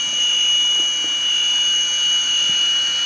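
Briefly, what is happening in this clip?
Forest insects droning: a steady high-pitched whine with a faint regular pulse.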